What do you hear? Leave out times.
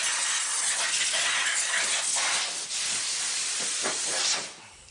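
Compressed-air blow gun blowing dust out of a Honda S-Wing 125's CVT transmission and its cover.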